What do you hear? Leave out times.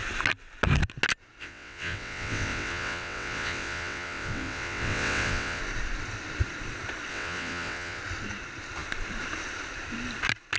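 Whitewater rapids rushing around a kayak, close to a helmet camera.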